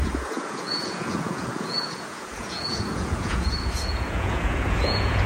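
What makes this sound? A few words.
bird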